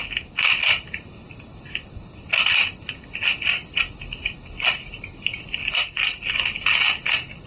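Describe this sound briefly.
A plastic Meilong 3x3 speed cube being turned fast by hand during a solve: quick runs of clicking, clacking layer turns broken by short pauses.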